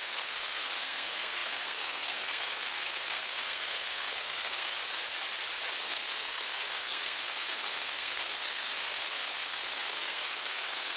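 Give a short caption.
Steady rushing hiss of the airstream over a camera mounted outside on the cowling of a TL-Sting ultralight in cruise flight, even and unchanging, with no distinct engine tone.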